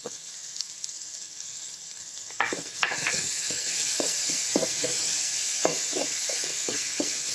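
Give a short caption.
Sliced onions and ginger-garlic paste sizzling in oil in an aluminium kadai, stirred with a wooden spatula that scrapes and taps against the pan.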